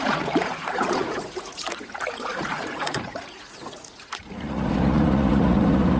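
Water sloshing and bubbling with scattered clicks. About four and a half seconds in it gives way to a louder sailboat engine running with a steady, fast low chug.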